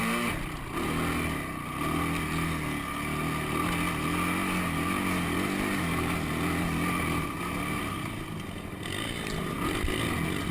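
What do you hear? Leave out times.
Honda sport ATV engine running and revving while being ridden over sand dunes.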